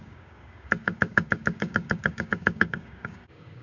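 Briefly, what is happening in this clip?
Cleaver chopping garlic cloves on a thick wooden chopping board.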